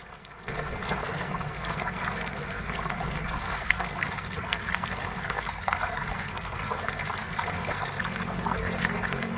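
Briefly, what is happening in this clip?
Fast-forwarded sound of a screwdriver undoing the screws on a plastic laptop bottom case, with handling of the case: a dense, continuous crackle of small clicks and scrapes. It starts and stops abruptly.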